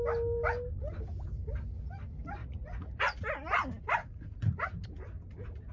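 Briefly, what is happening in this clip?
Siberian husky howling.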